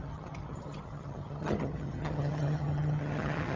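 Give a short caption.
Car driving, with steady engine and road noise.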